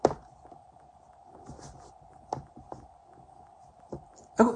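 A handful of short clicks and taps over a faint steady hum, with a brief vocal sound near the end.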